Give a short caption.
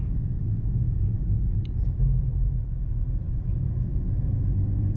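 Steady low rumble of a BMW M340i driving through snow, heard from inside the car.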